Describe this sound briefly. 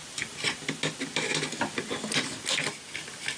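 Light clicks and taps of the hard plastic parts of a 1970s Tomy Karate Robot being handled and pressed together during reassembly.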